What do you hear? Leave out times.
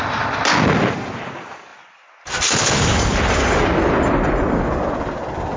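Heavy rocket fire from a pickup-mounted launcher.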